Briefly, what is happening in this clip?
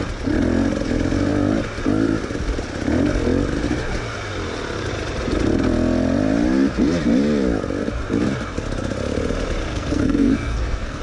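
Enduro dirt bike engine revving up and falling back over and over under short bursts of throttle as it climbs a rocky streambed, with the odd knock from the bike on the rocks.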